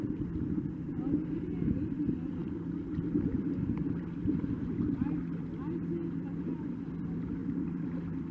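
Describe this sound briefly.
Lake water sloshing and lapping right at the microphone, with a steady low motorboat engine hum underneath for much of the time.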